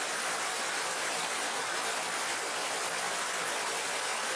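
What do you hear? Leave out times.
Small rocky stream rushing over stones in a shallow riffle.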